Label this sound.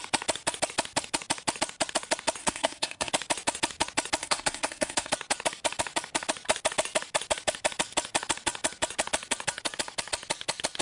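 air rifle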